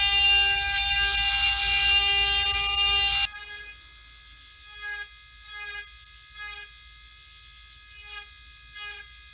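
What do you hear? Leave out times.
Electric rotary carving handpiece running at high speed with a steady whine as its bit grinds the wood of a small carved lure.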